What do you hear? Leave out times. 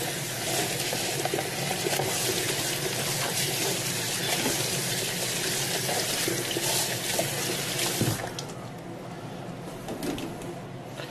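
Kitchen tap running into a stainless steel sink while a plastic colander and dishes are rinsed under it, with scattered clinks of dishware.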